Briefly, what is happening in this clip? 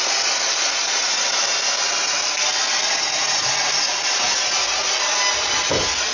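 Ghost box sweeping through radio stations: a steady static hiss.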